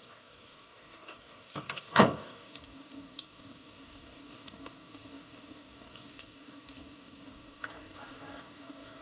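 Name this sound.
chicken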